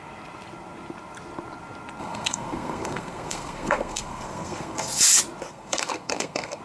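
Plastic bottle of carbonated Coke Zero being twisted open: a click, then a loud hiss of escaping gas lasting about half a second, followed by a quick run of clicks and crackles from the cap and bottle.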